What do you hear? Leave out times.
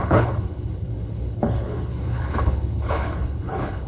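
Wooden spoon knocking and scraping against an aluminium ring mould while cuscuz mixture is spread and pressed into it. There are a few sharp knocks.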